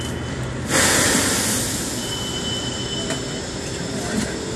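City street traffic rumbling steadily, with a short burst of hiss about a second in and a faint high squeal a little after. A few faint knocks sound near the end.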